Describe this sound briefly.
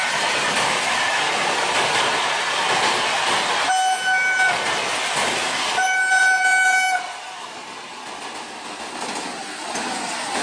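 WAG-9 electric locomotive hauling a fast freight train of oil tank wagons.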